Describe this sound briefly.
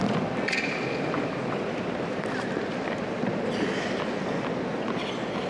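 Tennis rally on a hard court.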